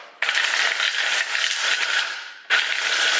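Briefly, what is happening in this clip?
Ninja food processor's motor running in bursts as it chops a chicken meatball mixture with a few ice cubes.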